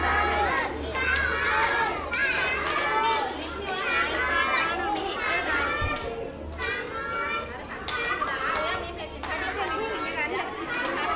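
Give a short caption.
Many young children's voices chattering and calling out at once, a continuous din echoing in a large hall.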